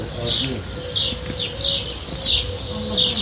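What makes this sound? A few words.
bird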